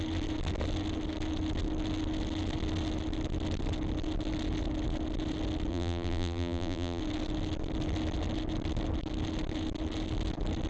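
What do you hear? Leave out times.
Loud, steady riding noise from a camera mounted on a moving e-bike: rumble of wind and road on the microphone with a constant hum running through it.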